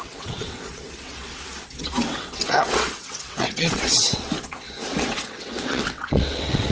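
Wet, sudsy clothes being lifted and shifted by hand in a top-loading washer tub, with irregular squelching and sloshing, as the load is redistributed to stop it spinning off balance. There is a single sharp knock about six and a half seconds in.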